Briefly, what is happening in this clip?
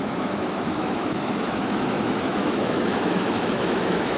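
Water of a small village stream flowing.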